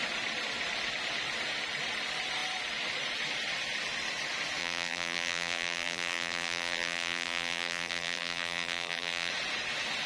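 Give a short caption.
Homemade band sawmill running with its blade sawing lengthwise through a mahogany log, a steady, even sawing noise with no breaks.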